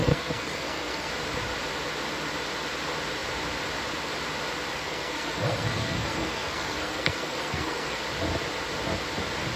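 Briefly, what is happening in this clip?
Steady faint hiss of the audio feed, with a few short faint thumps scattered through it.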